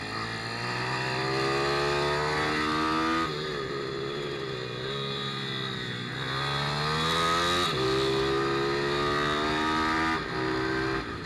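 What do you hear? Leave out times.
A 160cc single-cylinder pit bike engine heard on board at racing pace, revving up hard and falling away over and over, with sharp pitch drops at each gear change and long falling sweeps when braking into corners.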